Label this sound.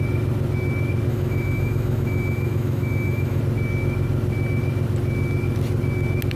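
engine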